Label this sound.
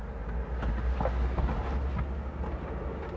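car door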